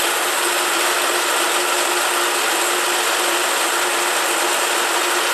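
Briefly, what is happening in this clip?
Boice Crane 14-inch bandsaw, converted for metal cutting, sawing slowly through a thick block of hot-rolled mild steel: a steady, even chatter of the blade teeth in the cut over a constant hum from the drive.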